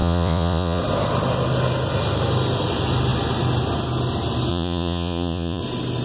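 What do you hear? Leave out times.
Diesel freight locomotives' air horn sounding at a grade crossing: a short blast.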